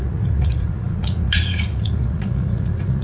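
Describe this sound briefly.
Cutlery clinking against plates and quiet chewing at a dinner table.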